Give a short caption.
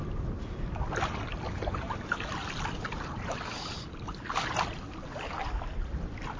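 Wind buffeting the microphone in a steady low rumble, with several short rushing bursts of noise.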